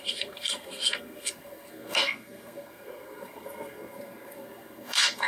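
Light clicks and taps of hands handling a small coaxial attenuator and its connectors, with a sharp click about two seconds in and a louder one near the end.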